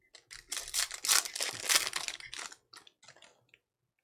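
Foil wrapper of a Bowman University Chrome basketball card pack being torn open and crinkled, a dense crackle lasting about two seconds, followed by a few faint ticks as the cards are handled.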